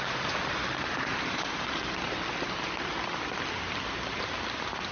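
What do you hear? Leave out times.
Steady rain falling, with many separate raindrops striking close by as short sharp ticks over an even hiss.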